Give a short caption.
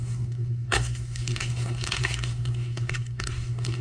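Dry, long-cured chalk reforms crunching and crumbling as they are squeezed and crushed by hand.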